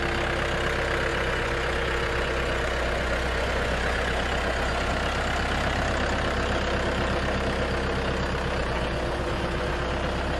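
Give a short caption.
Massey Ferguson tractor's diesel engine running steadily under load, driving the shaft and belt pulleys of two tubewell pumps, with water gushing from the pump outlet pipe.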